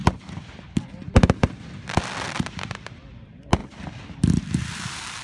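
Aerial fireworks shells bursting in quick succession: about a dozen sharp bangs, some in rapid clusters, with a spraying hiss between them that is strongest in the second half.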